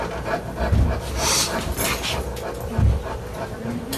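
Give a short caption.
Rottweiler panting and breathing hard.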